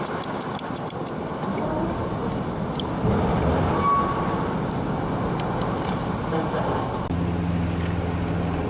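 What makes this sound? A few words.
engine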